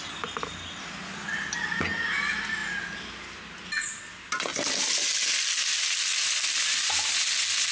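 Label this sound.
frying vegetables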